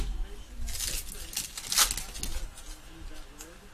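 A sharp tap at the start, then about a second and a half of crackling and tearing as a foil trading-card pack is ripped open and its cards handled.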